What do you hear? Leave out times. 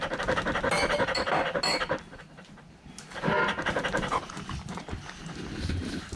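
Kelpie panting hard and fast from storm anxiety, close to the microphone.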